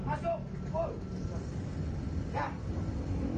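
Inside a Trans Metro Pasundan city bus: the bus's steady low engine drone, with a few short, loud bursts of people's voices about half a second, one second and nearly two and a half seconds in.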